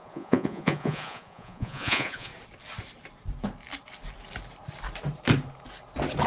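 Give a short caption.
Gloved hands handling a GoPro Hero 5 camera, its plastic frame and its cardboard box and plastic bag: irregular clicks, rubbing and rustling, busiest in two stretches, over a faint steady hum.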